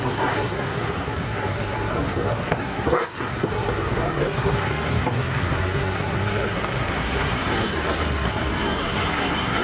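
Busy street traffic with vehicle horns tooting and people talking. A brief dip in the sound comes just over a third of the way through.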